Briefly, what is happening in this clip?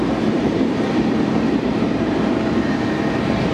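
Passenger train rolling past at close range: a steady rumble and clatter of coach wheels on the rails.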